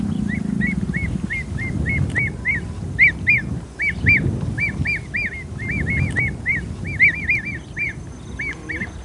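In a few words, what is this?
bird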